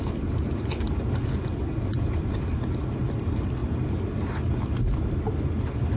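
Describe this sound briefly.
Corgi puppy licking and lapping whipped cream out of a paper cup: a long run of quick, wet, irregular tongue clicks and smacks over a steady low hum in a car cabin.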